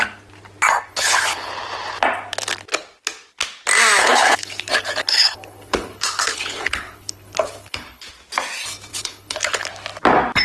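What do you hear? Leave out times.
Kitchen prep handling noises: a long run of short, sharp clicks, knocks and clinks from a cream pot, a metal bowl and a glass jar being opened, handled and set down on a worktop.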